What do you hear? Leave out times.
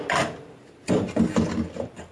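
Pieces of firewood being loaded into a wood stove's firebox: irregular wooden knocks and scrapes of sticks against each other and the metal box.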